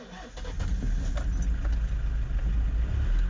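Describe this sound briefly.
1984 Dodge D50 pickup's engine idling, heard from inside the cab: a steady low rumble.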